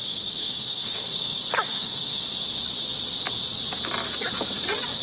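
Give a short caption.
A dense, steady, high-pitched chorus of insects shrilling without a break. A few faint, short ticks are scattered through it.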